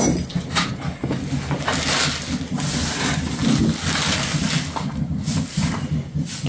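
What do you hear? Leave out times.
Short straw hand broom sweeping grit and debris into a dustpan on a concrete floor, in repeated brushy strokes.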